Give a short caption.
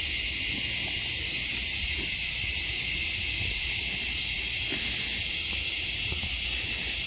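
Steady chorus of insects, a continuous high-pitched hiss that does not change.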